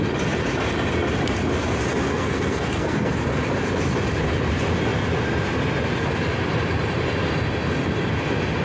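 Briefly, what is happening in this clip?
Freight train cars rolling past at close range: a steady rumble of steel wheels on the rails.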